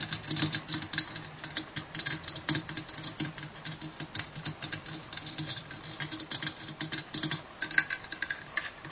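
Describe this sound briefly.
Long fingernails tapping and scratching quickly over a Blue Yeti microphone's metal mesh grille and metal body: a dense run of light clicks.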